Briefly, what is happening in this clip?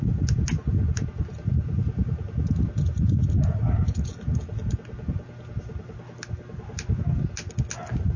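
Small metal parts and a screwdriver clicking and tapping against a spinning reel's body during hand assembly, in irregular light clicks over a low rumble of handling.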